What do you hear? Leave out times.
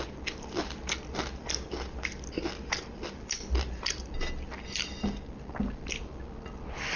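Close-miked chewing of beef biryani eaten by hand.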